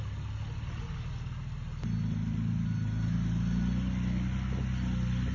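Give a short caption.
Heavy diesel engine of earthmoving machinery running.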